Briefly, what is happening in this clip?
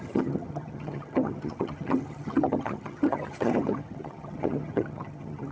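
Wind buffeting an unshielded microphone, with small waves knocking and slapping irregularly against the hull of a small open boat.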